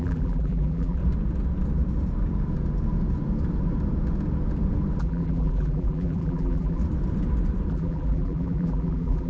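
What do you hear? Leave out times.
Airliner cabin noise during the landing rollout, spoilers deployed: a loud steady rumble of the engines and the wheels on the runway.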